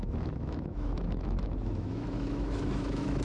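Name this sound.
motorcycle engine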